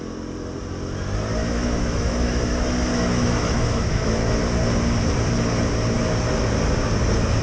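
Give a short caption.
Riding over wet cobblestones.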